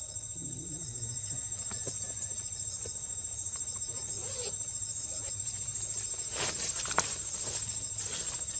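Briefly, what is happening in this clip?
Steady high-pitched insect drone.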